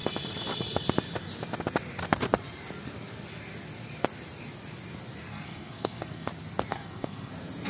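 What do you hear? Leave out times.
Steady, high-pitched trilling of crickets or similar insects.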